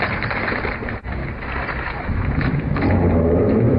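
Low murmur of voices from a small crowd standing close by, rising a little about three seconds in.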